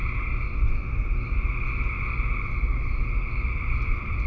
Soundscapes > Nature
AMBForst-Summer Nighttime, Gravel Hiking Trail near campsite road, Mammoth Cave National Park, crickets, frogs, distant traffic QCF Mammoth Cave KY Zoom F3 with LCT 440 Pure
Nighttime along gravel hiking trail near campsite road, Mammoth Cave National Park, KY, summertime.
crickets, field-recording, forest, nature, nighttime, woods